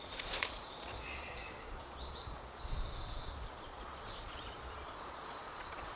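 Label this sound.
bird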